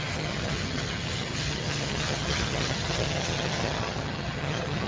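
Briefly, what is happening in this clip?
Freight train cars rolling past on the rails: steady wheel-on-rail noise.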